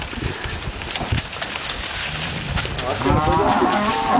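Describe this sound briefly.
Angus and Red Angus cattle mooing: several moos.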